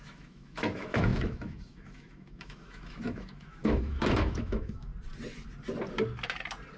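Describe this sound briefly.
Irregular knocks and clanks of tools and sheet metal being handled inside a furnace's blower compartment, each knock separate.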